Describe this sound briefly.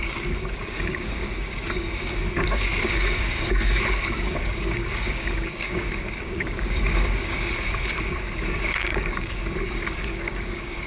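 Double-bladed paddle strokes of a sit-on-top fishing kayak, the blades splashing through choppy water with wind rumbling on the microphone.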